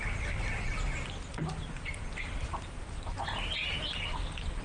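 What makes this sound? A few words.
animal call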